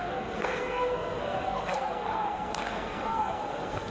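Ice hockey rink sound during play: background voices from the stands, with a few sharp clacks of sticks and puck, the loudest a little under three seconds in.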